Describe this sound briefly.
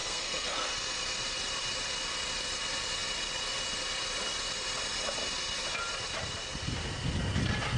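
Isle of Man Railway steam tank locomotive No. 4 Loch standing and hissing steam.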